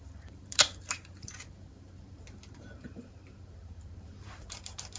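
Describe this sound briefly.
Wooden chopsticks whisking beaten egg in a small ceramic bowl: a long run of fast, light clicks and scrapes against the bowl.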